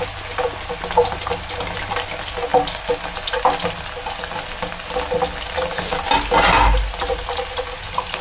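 Fresh banana slices deep-frying in hot oil in a steel pan, bubbling and crackling steadily with many small pops. About six and a half seconds in comes a louder rush of sizzling as the chips are stirred.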